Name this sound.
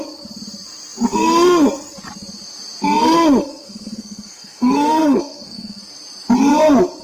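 orangutan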